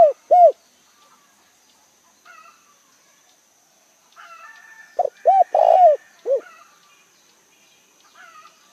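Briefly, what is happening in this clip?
Spotted dove cooing.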